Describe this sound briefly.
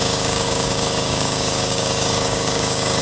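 A motor or engine running steadily: an even, pitched drone with a rapid low pulse that holds at one level and pitch throughout.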